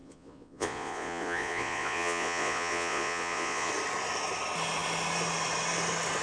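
KitchenAid Artisan stand mixer switching on about half a second in and running steadily, its wire whisk beating egg whites in the steel bowl. About four and a half seconds in its sound shifts, with a low hum added, as the speed lever is moved.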